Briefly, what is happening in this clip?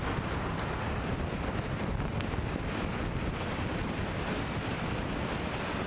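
Loud, steady wind rushing over the microphone of a camera in a moving road vehicle, mixed with the vehicle's road and engine noise.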